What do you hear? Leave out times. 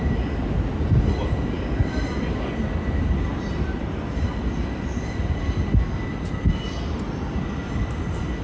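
E001-series TRAIN SUITE Shiki-shima train rolling past at low speed: a steady low rumble of the cars on the rails with a thin, steady high wheel squeal.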